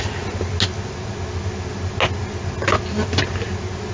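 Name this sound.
radio transmitter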